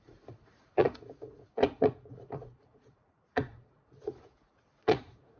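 A tarot deck being shuffled by hand: a series of about seven short, sharp card slaps and flicks, spaced irregularly.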